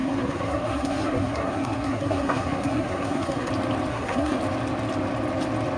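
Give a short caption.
Chicken stew simmering in a nonstick wok on an induction cooker, under a steady hum from the cooker. A slotted spatula stirs in tomato wedges, giving scattered light clicks and scrapes against the pan.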